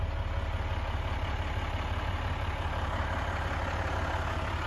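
The MaxForce DT inline-six diesel of a 2013 International 4300 dump truck idling steadily, heard from inside the cab.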